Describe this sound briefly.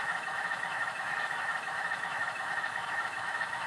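Recorded ALCO diesel prime-mover sound from an HO model locomotive's sound decoder, running steadily at low throttle through the model's small onboard speaker.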